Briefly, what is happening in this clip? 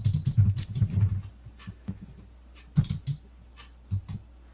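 Typing on a computer keyboard.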